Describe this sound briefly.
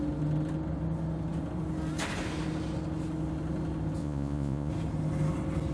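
Diesel engine of a DB class 646 (Stadler GTW) railcar running steadily at idle.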